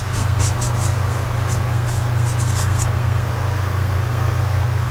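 A paintbrush scratching across canvas in a quick series of short strokes that stop about three seconds in, over a steady low hum.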